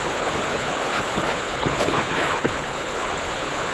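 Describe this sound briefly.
Steady rushing of a creek, an even hiss of running water.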